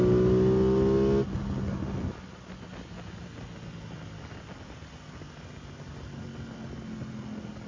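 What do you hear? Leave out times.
Aprilia RS 660's parallel-twin engine through a cheap aftermarket exhaust while riding.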